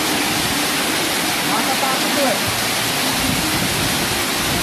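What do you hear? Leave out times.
Heavy tropical rain pouring down in a steady, dense hiss.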